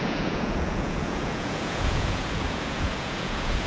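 Sea surf breaking and washing over rocks at the foot of the cliffs: a steady rushing noise, with gusts of wind on the microphone about two and three seconds in.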